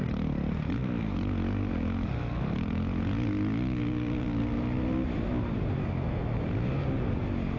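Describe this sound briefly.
Motocross bike engine revving hard and backing off as it is ridden around the track.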